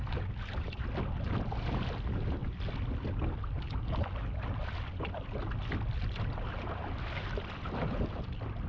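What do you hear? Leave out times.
Wind buffeting the microphone over choppy water, with water splashing and lapping against a plastic kayak's hull and paddle blades dipping and dripping.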